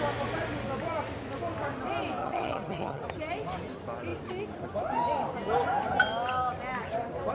Montmartre, Paris, France - The Shell Game, Paris
Sounds from the "shell game" near Sacre Coeur.
Zoom H4n
1 August 2016, 18:30